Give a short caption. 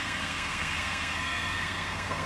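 2024 Ford Super Duty's 7.3-litre gas V8 idling steadily just after a cold start in about minus 17 degree cold.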